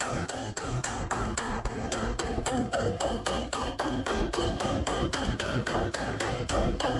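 Steel hammer rapidly striking a cold chisel driven along a van's spot-welded steel body flange, about four or five sharp metal-on-metal blows a second. The chisel is splitting the old quarter panel away at its drilled spot welds.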